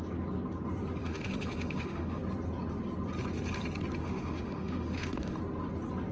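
Water being poured into a plastic tub, with two spells of louder splashing and a sharp tap about five seconds in.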